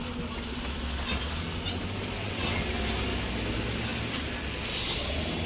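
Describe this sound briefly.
Heavy lorry diesel engines running as the trucks crawl through a traffic jam over a level crossing.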